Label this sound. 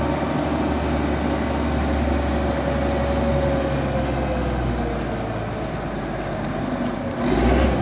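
motor grader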